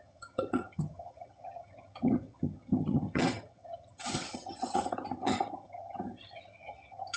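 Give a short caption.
Kitchen handling sounds: scattered clinks and knocks of utensils and containers being picked up and set down, with a few short rustling bursts, over a faint steady hum.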